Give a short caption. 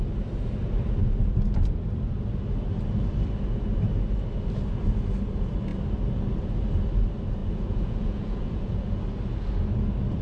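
Audi A7 3.0 TDI V6 diesel driving at about 55 km/h on a wet road, heard from inside the cabin.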